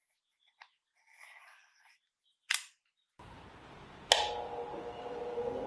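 Bench grinder switched on with a sharp click, its motor then spinning up with a steadily rising hum. Before that, faint clicks and scraping of a steel vernier caliper worked against a knife blade, with one sharper click.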